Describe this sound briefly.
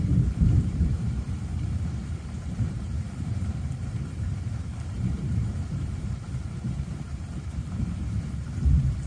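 Thunderstorm.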